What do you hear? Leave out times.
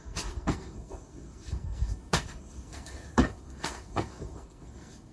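A person doing burpees with a jump clap.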